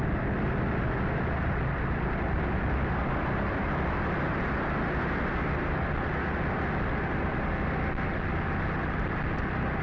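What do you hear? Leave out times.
Loud, steady traffic noise recorded from a vehicle moving through slow city traffic among cars, motorcycles and auto-rickshaws.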